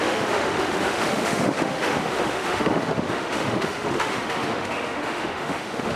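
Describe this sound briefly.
R32 subway train running into an elevated station and passing close by: a loud rumble of steel wheels with rapid clacking over the rail joints.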